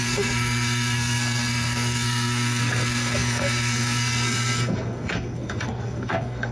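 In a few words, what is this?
electric buzz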